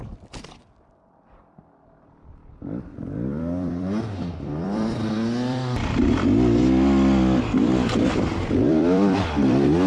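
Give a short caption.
Dirt bike engines revving hard in repeated bursts, the pitch sweeping up and down, with scraping and clattering over rock.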